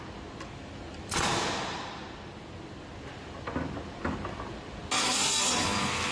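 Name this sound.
nail gun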